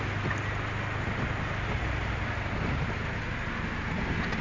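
Steady car cabin noise while driving in heavy rain: engine hum and the rush of tyres on the wet road.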